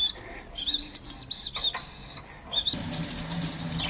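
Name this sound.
budgerigar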